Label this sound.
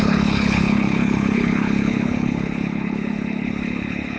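vehicle engine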